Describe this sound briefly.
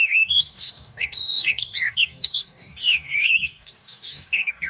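Oriental magpie-robin singing without pause: a fast, varied stream of loud whistled notes, slurs and chattering calls.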